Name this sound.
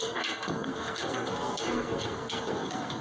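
dryer parts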